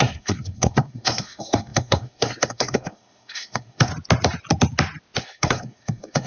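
Typing on a computer keyboard: quick, irregular key clicks in bursts, with a short pause about halfway through.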